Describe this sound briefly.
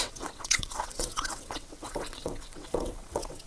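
Close-up chewing and crunching of buffalo sikuti (dried buffalo meat) and rice eaten by hand, with many small wet mouth clicks.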